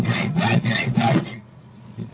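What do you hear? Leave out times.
Hand hacksaw cutting through a piece of old circular saw blade steel clamped in a vise, in steady back-and-forth strokes.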